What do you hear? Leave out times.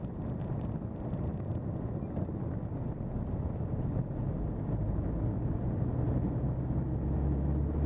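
Car engine and road noise heard from inside the moving car: a steady low drone whose pitch shifts up and down with speed and gear changes.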